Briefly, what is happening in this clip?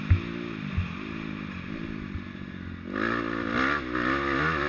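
2012 Honda CRF250 four-stroke single-cylinder dirt bike engine revving up and down while ridden on a motocross track, its pitch rising and falling with throttle and gear changes.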